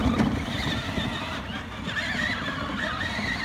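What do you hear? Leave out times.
Electric motor and gearbox of a child's battery-powered ride-on toy ATV whining as it drives across grass, the pitch wavering as it goes.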